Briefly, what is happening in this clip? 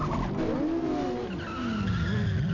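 Several sport motorcycle engines and a car engine revving up and down, their overlapping pitches rising and falling, with tyres skidding.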